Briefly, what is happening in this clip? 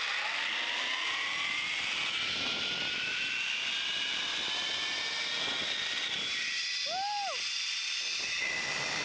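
Zip-line trolley pulleys running along the steel cable: a steady whirring whine over rushing noise.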